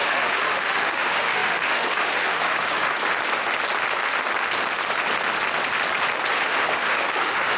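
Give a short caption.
Audience applauding, a dense and steady clapping that goes on without a break.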